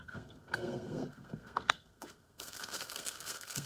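Paper rustling and crinkling as the paper strips and transfer paper on the globe are handled, with a few sharp clicks, the loudest about two seconds in, and denser rustling near the end.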